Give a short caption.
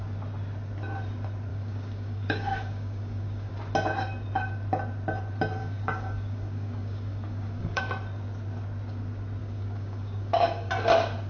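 A spatula scraping and knocking against a nonstick wok and a stainless steel pot as pieces of omelet are slid into the soup: scattered clinks and knocks.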